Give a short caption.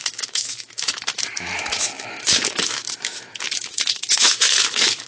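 Plastic trading-card booster-pack wrappers crinkling and tearing as packs are opened and handled.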